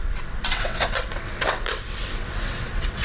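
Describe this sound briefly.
Small objects clicking and knocking against a metal tin as they are handled and put away, with the tin being closed and stiff sandpaper letter cards moved on a table: a loose series of light clicks and knocks.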